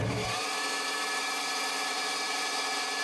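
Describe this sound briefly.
A few clicks and knocks from handling the tooling.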